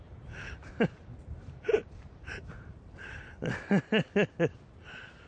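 Short sounds from a person's voice, not words: a couple of single falling-pitched sounds, then a quick run of about five about three and a half seconds in.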